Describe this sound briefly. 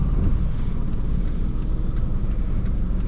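Toyota Vitz's 1.0-litre three-cylinder 1KR engine and tyres running steadily on the move, a constant low rumble.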